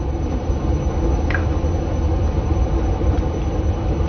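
Pot of thick peanut stew (kare-kare) simmering on an induction cooktop while a plastic ladle stirs it: a steady low hum and bubbling with a thin high whine, and a few faint scrapes of the ladle.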